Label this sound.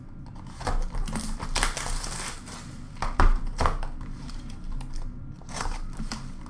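wrapper tearing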